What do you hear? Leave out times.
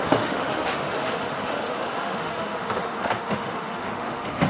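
Talyllyn Railway narrow-gauge passenger carriages rolling past close by, wheels rattling and clicking irregularly over the rail joints.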